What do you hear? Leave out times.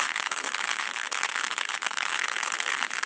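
Krakatau ground fountain firework spraying: a steady hiss shot through with dense crackling from its glitter stars.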